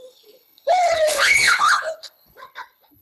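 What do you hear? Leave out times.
Children's voices making wordless calls and laughter.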